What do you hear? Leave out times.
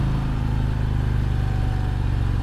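Harley-Davidson Road Glide's V-twin engine under way on a climbing road.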